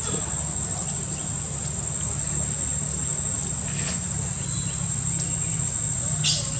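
Steady high-pitched drone of insects over a low steady hum, with a brief sharp click about six and a half seconds in.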